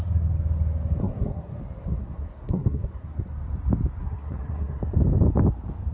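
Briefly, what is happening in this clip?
Wind buffeting a phone's microphone while riding a bicycle: a heavy, uneven low rumble that swells and drops with the gusts.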